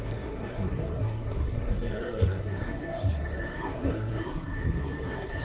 旗津區旗下里, Kaoshiung - in front of the temple plaza
Sitting in front of the temple plaza, Very hot weather, Traffic Sound
Kaohsiung City, Taiwan, 14 May 2014